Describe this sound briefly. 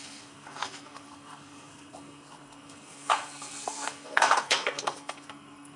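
Metal clinks and rattles of tools and parts being handled at an oil burner's control wiring, in several short clusters, over a faint steady hum. This is the work of changing out the burner's primary control, which the technician takes to be bad because the burner fires but won't stay on.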